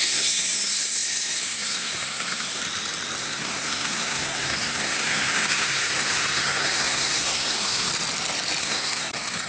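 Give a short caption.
Märklin H0 model trains running on metal M-track: a steady whirring hiss of small electric motors and wheels rolling over the rails.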